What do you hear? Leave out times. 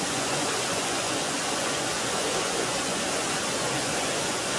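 Small waterfall in a rocky mountain stream, water pouring over boulders into a shallow pool with a steady rush.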